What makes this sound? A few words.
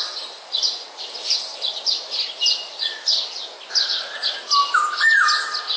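oriole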